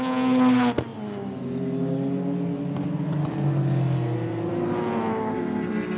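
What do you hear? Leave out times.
Mercedes-Benz CLK AMG DTM race car's naturally aspirated 4.0-litre AMG V8 at racing speed, revving up and falling back in pitch through gear changes.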